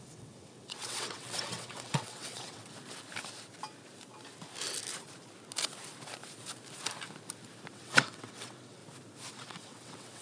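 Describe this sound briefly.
Rustling of a winter suit and a backpack with a folding seat as it is taken off and set down on snow, with scattered clicks and crunches.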